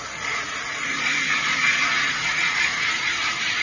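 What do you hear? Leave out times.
Airbrush spraying thinned paint, a steady hiss of air.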